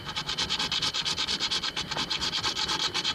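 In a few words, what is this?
hacksaw blade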